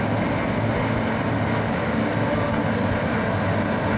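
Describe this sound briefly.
Claas Lexion 540 combine harvester running steadily under load while harvesting, its engine and threshing machinery making a continuous loud drone.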